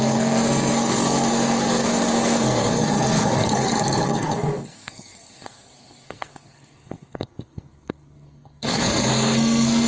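Workshop vacuum switching on suddenly and running with a steady motor whine while it sucks up sawdust through its hose, then cutting off about four and a half seconds in. A few light clicks follow, and the vacuum starts again near the end.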